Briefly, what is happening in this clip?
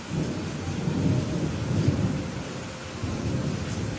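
Thunder rumbling over steady rain.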